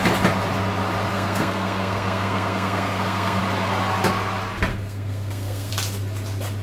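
Steady low hum of a preheated electric oven, with a few clicks and knocks as a metal baking tray is slid onto the oven rack. The strongest is a low knock about four and a half seconds in. The hum cuts off abruptly near the end.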